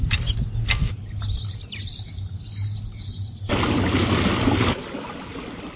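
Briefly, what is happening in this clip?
Fishing kayak moving on the water: a low steady hum.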